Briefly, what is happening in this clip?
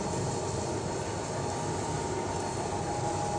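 Screw-type sawdust briquette machine running under load, its electric motor and screw press giving a steady mechanical rumble with a faint constant whine as it extrudes a hot briquette rod.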